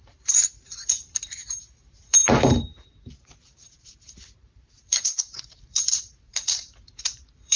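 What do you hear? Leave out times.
One-ounce silver American Silver Eagle coins clinking against each other as they are handled in gloved hands.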